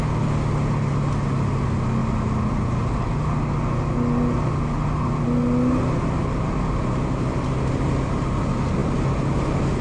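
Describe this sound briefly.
Inside the cabin of a 2017 Subaru WRX STI, its turbocharged 2.5-litre flat-four engine runs hard under load, mixed with heavy wind and road noise.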